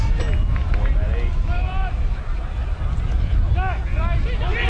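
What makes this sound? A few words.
shouting voices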